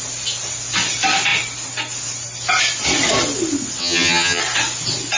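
Plates and dishes clattering irregularly as they are handled and stacked in a stainless-steel dish sink, over a steady high hiss.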